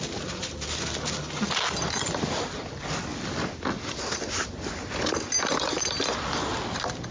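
Car keys jangling and clinking as Labrador puppies mouth and tug at them: a few clinks about two seconds in, then a busier run of jingling from about five seconds on.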